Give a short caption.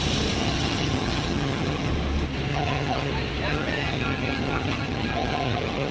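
Steady low drone of sugar factory machinery and idling heavy vehicles in a cane yard, shifting in level now and then, with voices calling out briefly here and there.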